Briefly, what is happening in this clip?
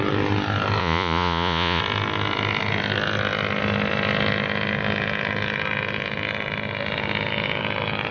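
Fishing boat engine running with a steady low hum.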